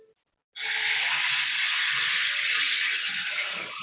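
Steady hiss of an open microphone on a video call, switching on abruptly about a second in and fading away near the end.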